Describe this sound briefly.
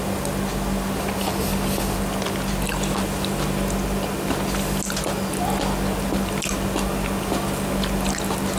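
Close-miked chewing and mouth sounds of eating soft, sticky Thai desserts: many short, sharp mouth clicks scattered throughout, over a steady low hum.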